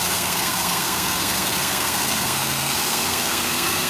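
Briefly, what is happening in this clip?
Nitromethane-fuelled Daimler V8 dragster engine idling loud and steady.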